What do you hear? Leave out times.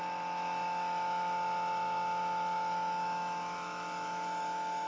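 Mobile feed mill truck's machinery running steadily, its suction hose drawing up corn. It gives an even, loud mechanical whine of several steady tones that hardly changes.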